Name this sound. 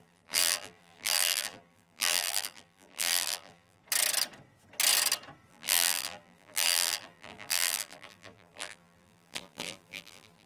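ratchet wrench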